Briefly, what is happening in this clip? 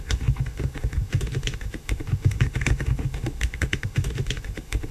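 Typing on a Zuoya GMK67 mechanical keyboard fitted with Outemu Silent Peach silent switches: a steady run of soft keystrokes. The first part is the unlubed build with the tape mod.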